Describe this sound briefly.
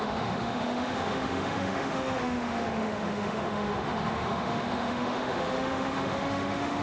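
Engine of a 1954 Freightliner tanker truck running steadily while the truck is driven, heard from inside the cab. The engine note rises and falls gently with no sharp changes.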